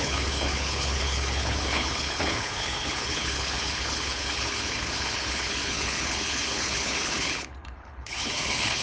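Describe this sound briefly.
Cordless drill spinning a rotary brush rod inside a dryer vent duct: a steady whir with the brush scrubbing along the duct.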